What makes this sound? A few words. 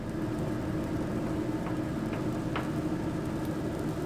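wok frying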